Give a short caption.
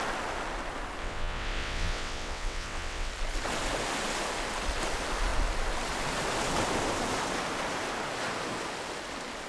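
Ocean surf: several waves breaking and washing in one after another, each swelling up and fading.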